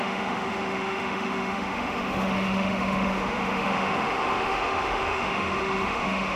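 Drill press running steadily as a slightly bent, cheap twist drill bores into aluminium round stock, with a machine hum made of several steady tones. A lower steady hum comes in about two seconds in and holds.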